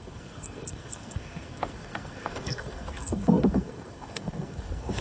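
Handling sounds from a small wooden fishing boat on the water: scattered light clicks and knocks. There is a dull thump about three and a half seconds in and a short rushing, splashy noise near the end.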